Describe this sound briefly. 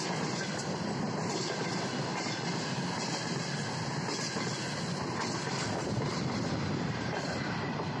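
Container freight train's flatcars rolling past with a steady clickety-clack of wheels on the rails.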